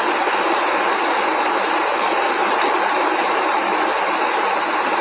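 A steady, even rushing noise that holds level throughout, with no distinct crunches or knocks standing out.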